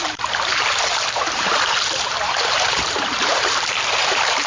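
Ankle-deep, sandy stream water running steadily, with splashing of bare feet wading through it.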